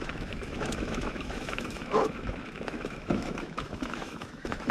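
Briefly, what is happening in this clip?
Mountain bike riding down a narrow dirt-and-stone singletrack.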